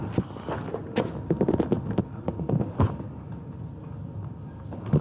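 Irregular sharp clicks and knocks over a low room background, with a quick run of them about one and a half to two seconds in and a single loud one near the end.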